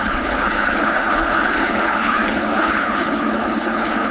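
Boeing 777 freighter's twin turbofan engines running: a steady rumble with a high whine over it.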